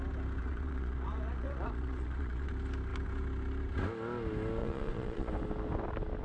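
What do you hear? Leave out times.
Yamaha snowmobile engine running under way.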